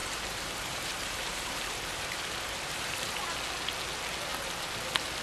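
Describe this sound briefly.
Stuffed hardtail scad (ikan cencaru) frying in hot oil: a steady sizzle with a few small clicks and pops.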